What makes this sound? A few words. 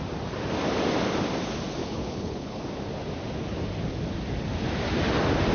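waves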